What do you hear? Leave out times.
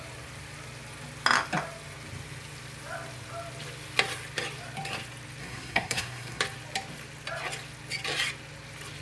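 A metal spoon stirring chicken masala in a metal pressure cooker: irregular scrapes and clinks against the pot.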